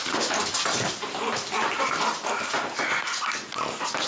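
Three-week-old French bulldog puppies vocalising as they scamper about, with quick, irregular clicks of their claws on a tile floor.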